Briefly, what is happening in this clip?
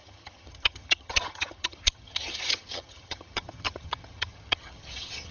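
Close-up eating sounds of a roasted duck being gnawed.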